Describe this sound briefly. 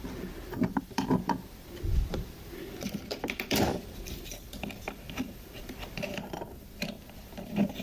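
Plastic toy kitchen utensils, dishes and a toy pot and lid being handled, stirred and hung on rack hooks: light, irregular plastic clicks and clacks, with a few sharper knocks.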